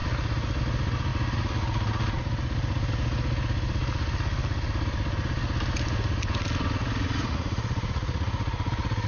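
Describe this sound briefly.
Kawasaki KLX230's single-cylinder four-stroke engine running steadily at low revs on a rocky dirt trail.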